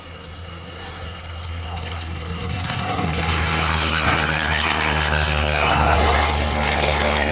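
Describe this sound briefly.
Single-engine piston light aircraft at full take-off power, its engine note rising as it accelerates.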